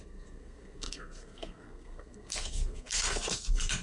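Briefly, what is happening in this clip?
Foil trading-card pack being torn open.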